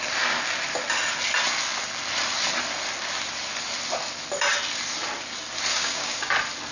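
Scrambled eggs sizzling in hot oil in a stainless steel pan while a fork stirs them, with several short scrapes of the metal fork against the pan.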